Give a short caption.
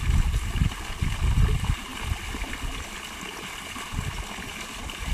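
Water pouring from a pipe and splashing steadily into a small pond.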